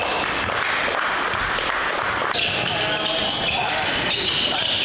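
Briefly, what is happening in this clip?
Basketball gym sound: a ball bouncing on a hardwood court, with players' voices and shouts echoing through a large hall.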